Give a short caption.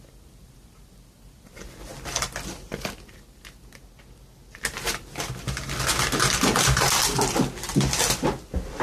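Clear plastic packaging of craft supplies crinkling and rustling as it is handled, with scattered clicks and taps.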